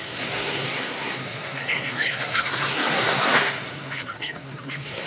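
Shallow sea water washing and splashing around people wading, with children's high-pitched voices calling out twice, about halfway through and near the end.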